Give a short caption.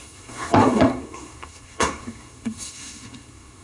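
Chopsticks clicking and scraping against a small bowl while kimchi and natto are mixed in it.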